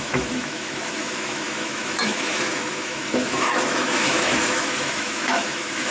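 Chicken pieces sizzling as they sauté in a pan, a steady frying hiss, with about four sharp knocks as they are stirred.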